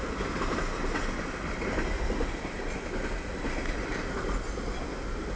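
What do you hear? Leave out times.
CSX freight train rolling past, a steady rumble of wheels on the rails that keeps on without a break.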